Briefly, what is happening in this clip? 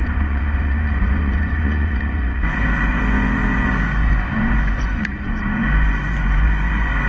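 Polaris RZR side-by-side's engine running hard near 7000 rpm through deep snow.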